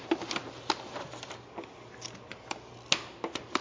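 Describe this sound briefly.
3M air-release vinyl wrap film being worked onto a fridge panel by squeegee and hand, its backing liner pulled down.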